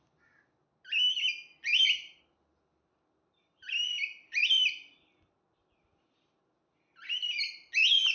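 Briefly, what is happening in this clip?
Cockatiel calling.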